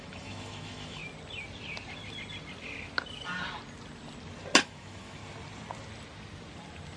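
A pot of corn porridge cooking, with a steady low rumble underneath and birds chirping briefly in the first half. About four and a half seconds in comes a single sharp knock, a wooden ladle striking the rim of the large aluminium pot.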